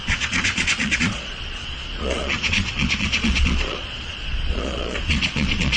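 A coin scraping the scratch-off coating of a Cashword scratchcard in quick back-and-forth strokes, about ten a second. It comes in three faint bursts of about a second each, with short pauses between.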